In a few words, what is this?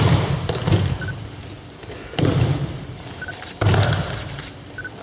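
breakfall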